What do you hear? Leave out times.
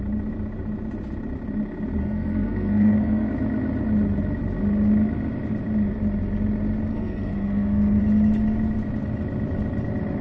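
Setra S415 NF low-floor city bus engine running steadily at a low idle-like speed.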